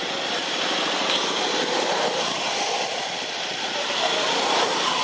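Steady background noise, like a distant engine, with faint wavering voices or calls over it in the middle and again near the end.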